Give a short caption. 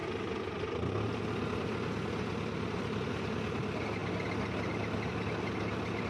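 Mahindra Arjun Novo 605 DI tractor's diesel engine running steadily, heard from the driver's seat.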